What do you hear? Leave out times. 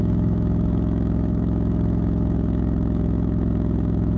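Triumph Scrambler 1200 XC's parallel-twin engine pulling steadily at cruising speed, heard from the rider's seat.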